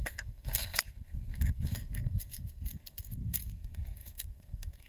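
Scattered sharp clicks and taps of fingers handling a small plastic tackle box or packet while picking out a micro swivel, over a low rumble of wind on the microphone.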